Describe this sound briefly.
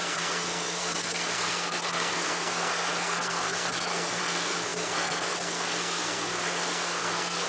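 Power washer spraying a high-pressure jet onto shower tiles.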